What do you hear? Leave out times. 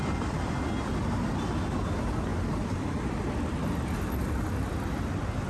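Steady city street ambience: continuous road-traffic noise with a low rumble and no single event standing out.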